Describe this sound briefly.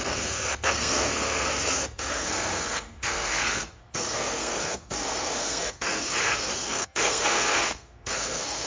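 Airbrush spraying thinned black lacquer.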